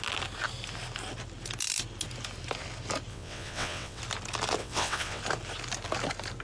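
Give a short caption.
A mailing envelope being torn open: bursts of tearing and paper rustling.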